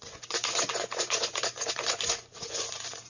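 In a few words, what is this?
paper slips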